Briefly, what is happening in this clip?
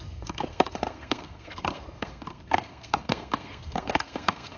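A paddleball rally: a rubber ball struck by solid paddles and bouncing off the concrete wall and court, with players' footsteps.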